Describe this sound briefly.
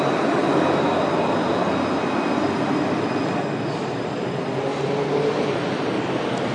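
Alstom Citadis trams of Paris line T3 running past on their rails: a steady rumble of wheels and running gear.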